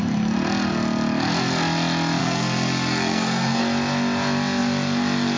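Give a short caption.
Modified Chevrolet square-body 4x4 pickup's engine running hard at high revs under full load while pulling a weight-transfer sled.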